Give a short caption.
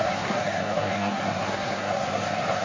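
Valtra T180 tractor's six-cylinder diesel engine held at high, steady revs under heavy load while it drags a tractor-pull sled.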